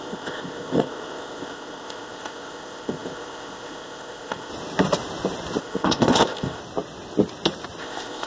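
Bark being pried and peeled off a felled log: scattered cracks and knocks, busiest and loudest about six seconds in.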